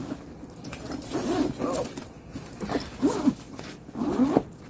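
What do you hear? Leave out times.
Zippers of a Michael Kors backpack being worked, with scraping and rustling as the bag is handled, in a string of short irregular bursts.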